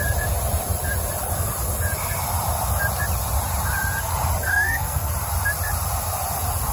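Chicken peeping softly: short high notes about once a second, one rising near the middle, over faint steady background noise.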